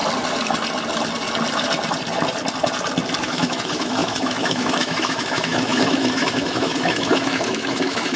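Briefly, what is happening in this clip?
Watery jute-and-flax paper pulp pouring in a thick stream into a plastic bucket, gushing and splashing steadily as the bucket fills.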